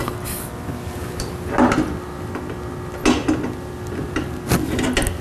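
Felt-tip marker scratching across paper in short strokes near the start, then a few light knocks about one and a half and three seconds in.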